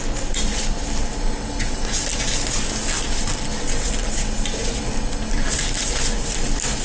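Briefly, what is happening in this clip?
Thick polyester cord squeaking and rubbing against a plastic crochet hook as single crochet stitches are worked, with many small scratchy clicks as the hook is pushed through and the cord pulled tight.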